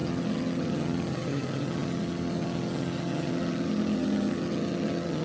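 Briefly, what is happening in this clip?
Harley-Davidson V-twin motorcycle engine held at high revs during a rear-tyre burnout.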